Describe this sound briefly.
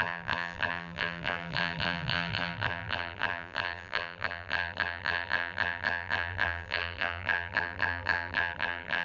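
Tok sen massage.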